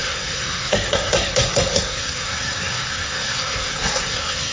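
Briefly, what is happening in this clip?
Pot of tomato-and-meat sauce simmering with a steady low sizzle.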